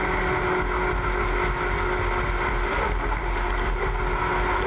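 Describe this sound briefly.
Race jet boat's engine running hard at speed, a steady, loud note over the rush of water.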